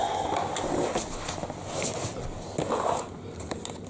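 Handling noise from a plastic handheld vacuum cleaner being picked up and turned over, with rustling early on and several sharp plastic clicks near the end as its dust box catch is reached for.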